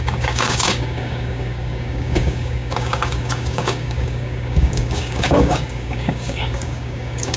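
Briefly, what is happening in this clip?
Scattered soft clicks and paper rustles from hands peeling foam adhesive squares off their backing sheet and pressing them onto cardstock pieces, over a low steady hum.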